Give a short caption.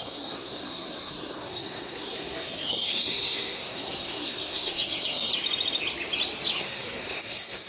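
Several songbirds singing and calling at once: quick high chirps, short downward-sliding notes and rapid trills overlapping, over a faint steady hiss of forest ambience.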